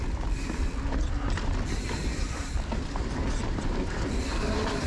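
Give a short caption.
Mountain bike ridden fast down a dirt forest trail, heard from an on-bike or helmet camera: wind rumbling on the microphone, tyres on dirt and the chain and bike rattling in quick knocks over bumps.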